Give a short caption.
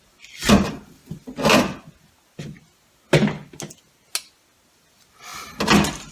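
Dull knocks and clunks, about five loud ones spread unevenly with lighter ticks between them, from a thick electrical cable and its clamp connector being worked into a metal breaker panel box.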